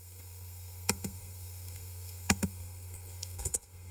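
Scattered clicks of a computer mouse and keyboard as a value is typed into a field: three quick pairs of clicks about a second apart, over a low steady hum.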